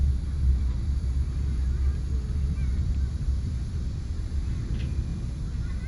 Jiande Park, Bade Dist. - New town park
New town park, Traffic sound, Child, birds sound